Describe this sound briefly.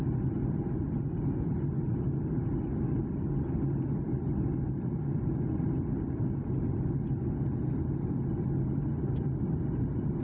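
Steady low drone of a jet airliner's engines and rushing air heard inside the passenger cabin on the approach to landing, with a constant hum underneath and no changes.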